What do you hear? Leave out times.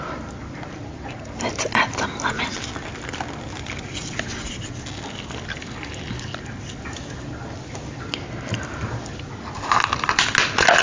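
Sauce-covered lobster tail being pulled apart by hand: wet squishing and cracking of shell in three short spells.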